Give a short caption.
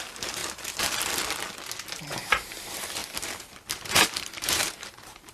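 Plastic bag crinkling and rustling as it is handled, with scattered sharp crackles.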